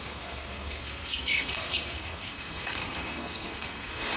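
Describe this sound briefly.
Outdoor wildlife ambience: a steady high-pitched insect trill.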